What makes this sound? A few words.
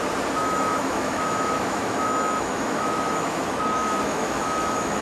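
backup alarm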